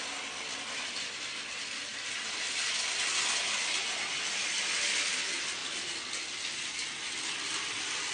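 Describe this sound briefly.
Battery-powered Plarail toy train (Resort 21 model) running on plastic track: the steady whirr and rattle of its small motor, gears and wheels.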